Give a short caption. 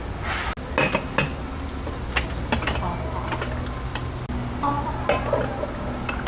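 Glass and china tableware clinking in a few sharp, ringing clinks.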